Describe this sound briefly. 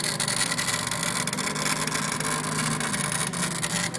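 Mitsubishi CE Lancer's 16-valve four-cylinder engine idling, heard close up in the engine bay, with a steady high hissing noise over the low hum of the idle. The owner suspects the noise comes from the throttle body.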